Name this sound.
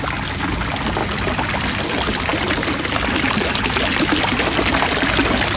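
fountain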